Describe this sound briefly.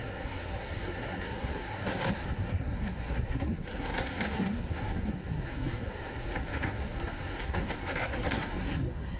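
CAT 320D excavator's diesel engine running steadily under a constant whine, with scattered sharp knocks of stone on stone and metal.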